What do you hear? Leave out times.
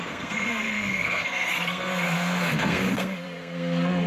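Rally cars accelerating hard along a tarmac stage, engines revving up through the gears with a drop in pitch at each shift.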